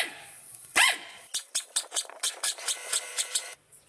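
Two loud barks about a second apart, then a pneumatic impact wrench hammering at the forklift's wheel-hub nuts in quick regular strokes, about five a second, which stop abruptly near the end.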